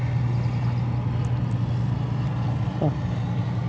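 A steady low mechanical drone, like an engine running at idle, holding level throughout, with a brief faint voice about three seconds in.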